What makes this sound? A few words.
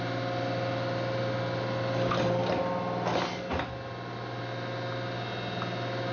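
machine hum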